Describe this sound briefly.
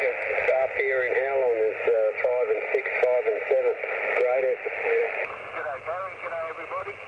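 Single-sideband voice from another amateur station on the 80 m band, heard through a Yaesu portable HF transceiver's speaker: thin, narrow-band speech over steady receiver hiss.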